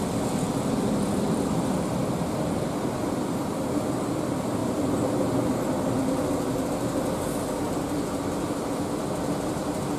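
Steady low engine drone with a faint constant hum and no change in pitch.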